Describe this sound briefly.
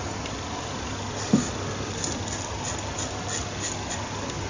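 1930s Gillette "New" Long Comb three-piece open-comb safety razor cutting lathered stubble.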